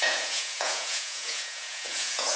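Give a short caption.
Diced carrots and green vegetables stir-fried in hot oil in a wok: a steady sizzle, with the spatula scraping and knocking against the pan.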